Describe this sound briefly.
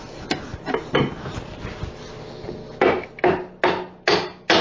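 Rubber mallet striking the joints of a teak chair frame, driving glued dowels home. A few light taps.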